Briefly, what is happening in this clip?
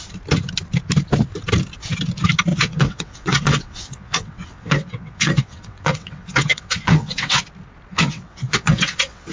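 Wiring and small metal crimp terminals being stripped out of a gutted microwave chassis: a run of irregular sharp clicks and clinks.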